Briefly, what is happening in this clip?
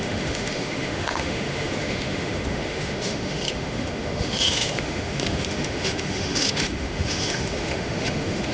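Steady wash of shallow sea water and wind, with scattered small clicks and scrapes of shells and stones being picked over by hand.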